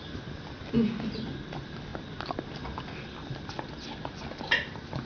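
A cockapoo licking and biting at an ice lolly, making faint wet smacking and licking clicks throughout, with one sharper click near the end.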